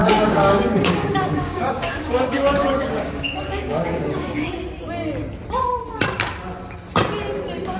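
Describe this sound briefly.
Men's voices talking between points in a large hall.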